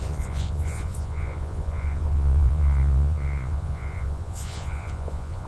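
A bird calling faintly in a run of short, evenly spaced calls, about two a second, over a low rumble that swells about halfway through.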